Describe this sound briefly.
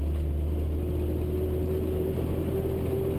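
Truck engine running steadily, heard from inside the cab as a low drone.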